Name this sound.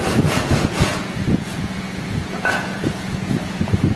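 hand saw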